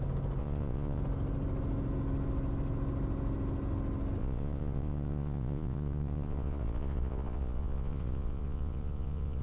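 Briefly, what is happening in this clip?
Light helicopter's engine and rotor heard from inside the cabin.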